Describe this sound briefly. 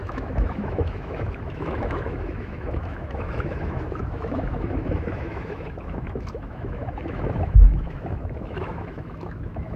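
Kayak paddle strokes: a double-bladed paddle dipping and splashing in river water stroke after stroke, with water and wind noise. Two short low thumps stand out.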